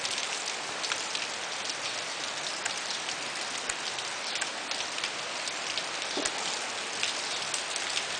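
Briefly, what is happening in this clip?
Steady rain falling, with many sharp drop ticks close by.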